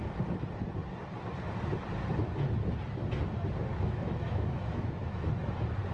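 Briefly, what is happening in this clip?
MEMU passenger train running at speed, heard at an open doorway.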